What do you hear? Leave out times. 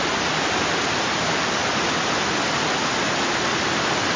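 Fast-flowing creek water rushing, a steady even noise.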